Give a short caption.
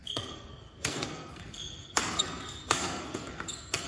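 Badminton rackets striking a shuttlecock in a doubles rally.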